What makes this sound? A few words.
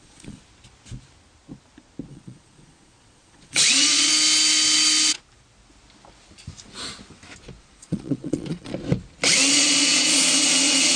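cordless drill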